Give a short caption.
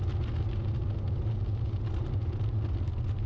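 Wind rumbling on the microphone of a moving bicycle, with tyre noise from the path: a steady deep rumble with scattered small crackles.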